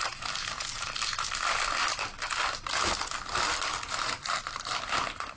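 Foil wrapper of a Bowman Draft baseball card pack being torn open and crinkled by hand: a dense, crackly rustle with louder rips about one and a half, two and a half and three and a half seconds in, dying down near the end.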